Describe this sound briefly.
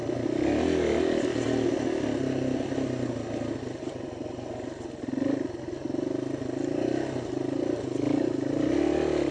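Yamaha XT225 dirt bike's single-cylinder four-stroke engine pulling up a rough hillside trail.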